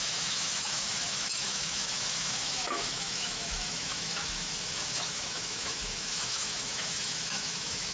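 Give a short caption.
Food sizzling on a hot teppanyaki griddle, a steady high hiss, with metal spatulas clicking and scraping against the steel plate now and then.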